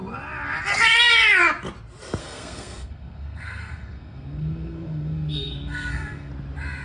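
Two cats growling and yowling at each other in a territorial standoff. A low drawn-out growl opens, then a loud wavering yowl comes about half a second in, then a short hiss. Low growling returns near the end, with a few higher wails over it.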